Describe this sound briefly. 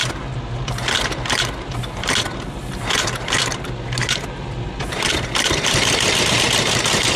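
Outsole stitching machine running with a rapid, rhythmic clatter of stitches over a steady motor hum as it lockstitches a leather sole to a boot's welt, its blade cutting a closed channel at the same time.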